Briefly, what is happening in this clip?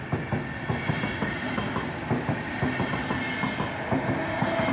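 Push-pull Intercity train departing past the microphone: wheels clicking over rail joints as the coaches roll by, growing steadily louder.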